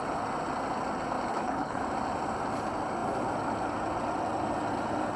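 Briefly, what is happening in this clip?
Boeing 777-300ER's GE90-115B jet engines at taxi power, a steady jet noise with a faint high whine in the first part.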